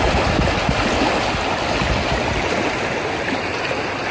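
Small river running over rocks: a steady rush of flowing water.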